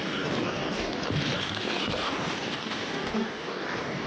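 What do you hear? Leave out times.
Shallow river water rushing and splashing around a kayak's hull through a low-water riffle, with occasional paddle splashes and wind buffeting the action-camera microphone.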